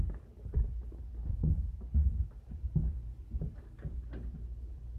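Handling noise: irregular knocks and rustles against the microphone over a low steady hum.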